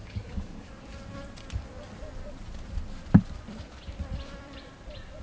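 A flying insect buzzing, a faint wavering drone that fades in and out, with one sharp thump about three and a half seconds in.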